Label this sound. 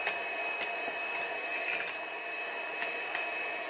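hand mixer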